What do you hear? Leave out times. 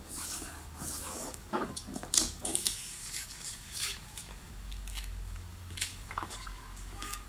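Origami paper being folded and creased by hand: faint rustling and crinkling with scattered sharp paper crackles.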